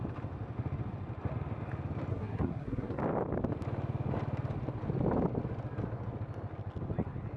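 A vehicle engine running steadily, heard from on board while riding, with wind buffeting the microphone.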